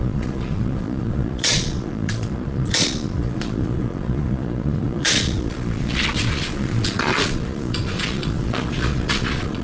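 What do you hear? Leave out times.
Dog nail clippers snipping through a large dog's toenails.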